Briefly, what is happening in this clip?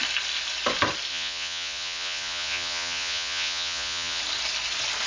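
Chef's knife on a cutting board: scattered knocks while sausage is sliced.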